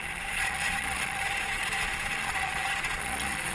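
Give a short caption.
Polaris RZR XP 1000's parallel-twin engine heard from inside the open cab while driving through sand dunes. The revs rise and fall several times as the throttle is worked, over a steady high whine and rushing noise.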